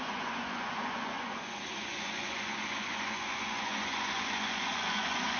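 Food processor motor running steadily, a low hum under a dense whirring hiss, blending ground cashews and seasonings with a hot almond milk and agar mixture into a smooth purée.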